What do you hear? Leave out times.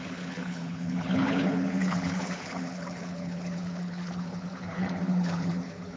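Jeep Grand Cherokee's 5.2-litre V8 running at low revs as it crawls through a muddy rut.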